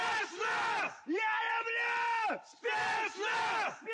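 Men of a special forces unit shouting their military chant in call and response: a series of loud, drawn-out shouted words, the longest lasting over a second, with short breaks between them.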